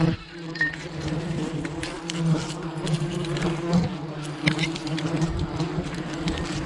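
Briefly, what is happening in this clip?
A swarm of giant honey bees buzzing in a steady low drone, with frequent light clicks and knocks over it.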